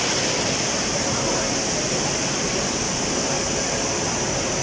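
Steady ambience of a busy railway station: a constant hiss with the hubbub of a crowd of commuters beneath it.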